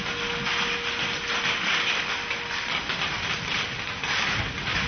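Hail pelting a vehicle, a dense, continuous clatter of many rapid strikes on the body and glass, with heavier thuds near the end.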